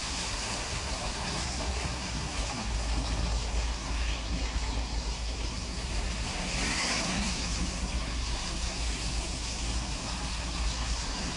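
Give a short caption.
Wind buffeting the microphone as a steady low rumble, over city traffic on a wet street: a bus and cars passing with tyre noise on the wet road.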